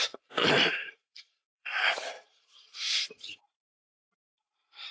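A man's short breathy sighs and exhalations close to the microphone, four or five in a row, the loudest about half a second in.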